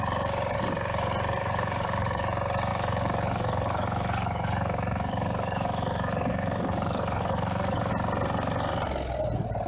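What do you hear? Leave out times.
Mini walk-behind tiller's engine running steadily while the machine pulls a plough.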